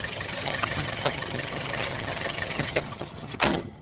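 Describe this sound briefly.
A four-wheel-drive vehicle's engine running as it drives over a rough road.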